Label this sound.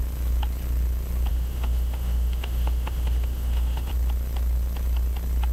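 screwdriver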